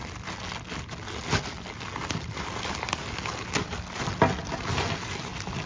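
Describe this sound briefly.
Plastic packaging and tape crinkling and tearing as a taped-together bundle holding a remote and its batteries is opened, with scattered sharp clicks.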